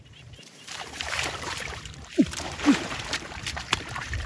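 Hands splashing and churning in shallow muddy water, a run of wet slaps and sloshes starting about half a second in. A few short falling calls sound over the splashing.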